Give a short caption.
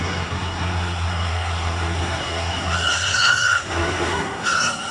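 Heavy diesel trucks running in slow traffic, a steady low engine drone.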